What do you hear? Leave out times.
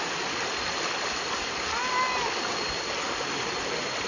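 Steady rush of stream water pouring down a small rock chute into a shallow pool.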